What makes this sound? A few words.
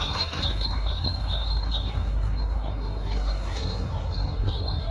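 bird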